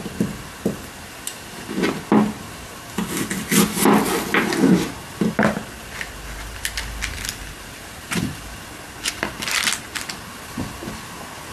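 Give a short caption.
Knife cutting bok choy stems on a cutting board, in several short bursts of cuts and taps with pauses between.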